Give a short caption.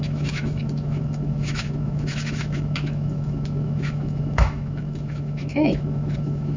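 Kitchen knife filleting a whole fish on a cutting board: a series of short scraping strokes as the blade slices along the backbone.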